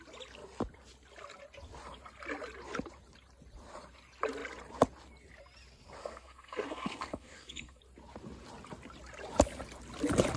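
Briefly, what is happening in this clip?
Water splashing and sloshing around a rubber inner-tube fishing float as it moves through shallow water, with irregular small splashes and a few sharp knocks.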